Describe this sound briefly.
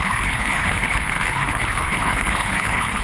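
Heard from on board a racing kart: its Briggs & Stratton Animal single-cylinder four-stroke engine running steadily under load at speed, under a constant rush of wind and road noise.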